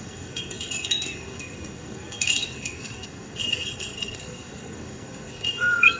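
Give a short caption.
Baby spider monkey giving a few short, high, rising chirps.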